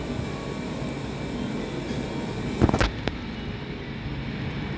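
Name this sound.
background noise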